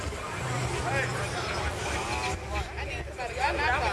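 Infiniti FX35's V6 engine running low as the SUV rolls slowly past at walking pace, with people talking nearby, loudest near the end.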